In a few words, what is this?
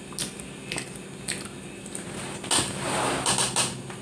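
clicks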